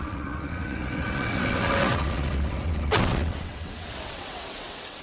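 Deep rumble from a stage effects test swelling to a sudden boom with a falling whoosh about three seconds in, then fading into a steady hiss.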